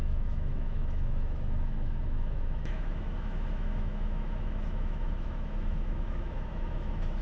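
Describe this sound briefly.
Lorry's diesel engine running steadily, heard inside the cab as a constant low drone while driving.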